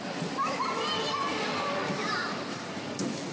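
A child's high-pitched voice calling out for about two seconds, with a single sharp knock a little after two and a half seconds in.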